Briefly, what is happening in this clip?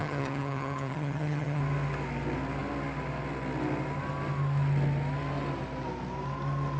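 LYMOW One tracked robot lawn mower running as it mows, its battery-powered blade and track motors giving a steady whine with a slowly wavering pitch over a low, even hum.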